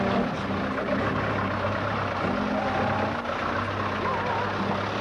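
Land Rover Series four-by-four's engine running steadily as it wades through a shallow rocky river, with water splashing around the wheels.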